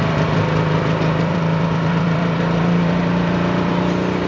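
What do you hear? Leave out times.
Allis-Chalmers D21 pulling tractor's turbocharged diesel engine running while hooked to the sled.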